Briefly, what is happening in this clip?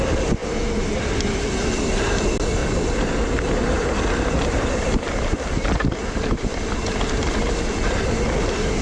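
Mountain bike ridden fast down a dirt forest singletrack: steady wind rush on the body-mounted camera's microphone, with tyre noise on the dirt and the frame and parts knocking and rattling over bumps.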